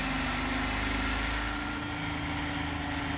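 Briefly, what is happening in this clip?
Honda ST1300 Pan European motorcycle's V4 engine running at road speed.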